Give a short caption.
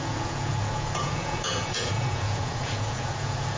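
Bitter gourds frying in spice masala in an aluminium pot, sizzling as a spatula stirs them.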